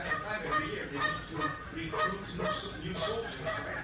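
A person's voice from the audience, off the microphone, asking the lecturer a question in short, quick syllables.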